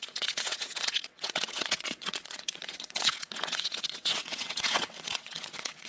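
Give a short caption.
Foil wrapper of a 2018 Donruss football card pack being torn open and crinkled by hand.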